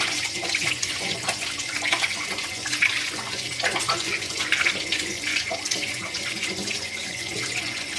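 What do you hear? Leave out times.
Kitchen tap running into a sink with splashing.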